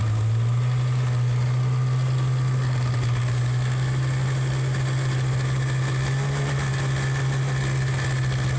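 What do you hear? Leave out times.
Polaris Indy two-stroke snowmobile engine running under steady throttle while towing a snowboarder, its pitch dipping briefly a few times.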